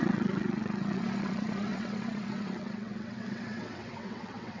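A motor vehicle's engine running, loudest at the start and fading steadily as it moves away.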